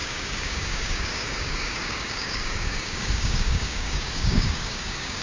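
Strong gusty wind buffeting the microphone in uneven low rumbles, over a steady background of chirping insects.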